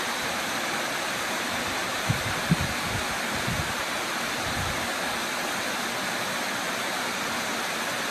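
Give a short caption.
Steady rush of a waterfall plunging into a rock pool, broken by a few brief low thumps.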